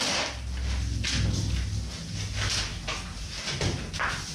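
Cardboard bike box being opened by hand: the flaps and packing scrape and rustle in a few short bursts, roughly a second and a half apart, over a steady low hum.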